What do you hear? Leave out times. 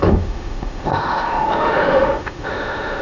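Metal and wooden items knocked and shifted while rummaging through a packed shed.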